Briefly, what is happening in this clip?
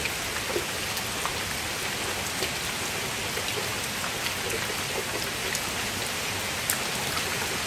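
Steady rain falling onto shallow water: an even hiss of rain on the surface, with individual drops splashing here and there.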